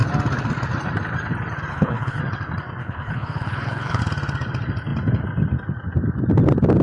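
Motorcycle engine running steadily at low speed, a low rumble, with a single sharp snap near the end.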